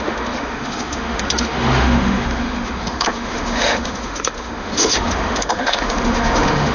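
Scattered small metal clicks and clinks as the spring-loaded diaphragm chamber cover is set back onto a motorcycle carburetor and its screws are driven in with a screwdriver.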